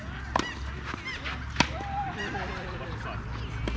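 Tennis ball struck by rackets during a rally: three sharp pops, the loudest about two seconds in. Birds call repeatedly in the background.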